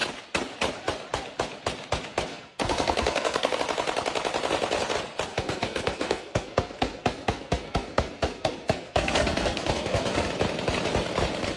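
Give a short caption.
Heavy automatic gunfire.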